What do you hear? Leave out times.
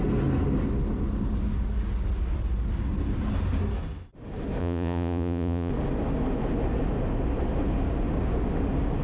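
Freight train rolling, a loud steady rumble and rattle of the cars on the rails.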